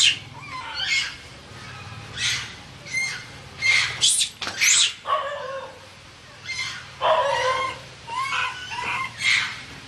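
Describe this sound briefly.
Baby macaque screaming in repeated short, high-pitched cries, a distress call for its mother.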